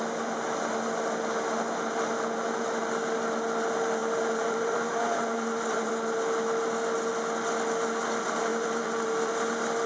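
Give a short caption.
Claas Jaguar self-propelled forage harvester chopping maize under steady load, together with the engine of the tractor and trailer running alongside. It is a constant machine drone with a steady whine held over it throughout.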